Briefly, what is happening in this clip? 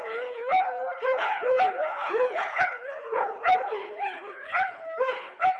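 Alaskan Malamute puppy and Siberian Huskies 'singing' together: an unbroken run of short howls, yips and barks that bend up and down in pitch, several voices overlapping at times.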